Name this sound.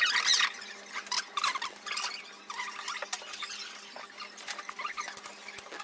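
handling noise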